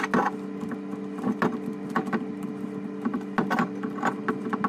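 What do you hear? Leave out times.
Gloved hands working mouldable plastic over the aluminium body of a smog pump: irregular soft rustles, taps and clicks as the casing is turned and handled.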